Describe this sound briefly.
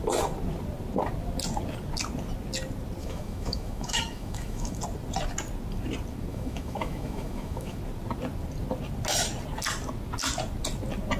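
Close-up chewing and wet mouth sounds of a person eating bamboo-shoot curry, with scattered short clicks and smacks.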